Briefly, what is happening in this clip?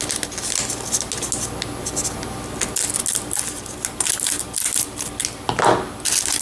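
A trading card booster pack wrapper being torn open and crinkled by hand. Irregular sharp crackles continue throughout.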